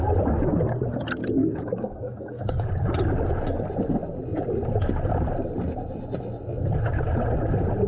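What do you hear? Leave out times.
Diver breathing underwater.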